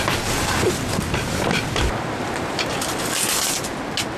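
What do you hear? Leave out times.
Wooden folding camp table being set up: its hinged X-frame legs and slat top knock and clack irregularly as they are unfolded and laid in place.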